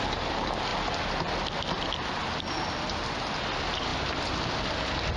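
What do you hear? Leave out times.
Water from a stone piazza fountain splashing steadily into its basin.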